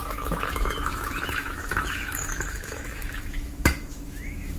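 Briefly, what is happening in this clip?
Hot mint tea poured from a metal Moroccan teapot into small glasses, a steady splashing stream with brief breaks as it moves from glass to glass.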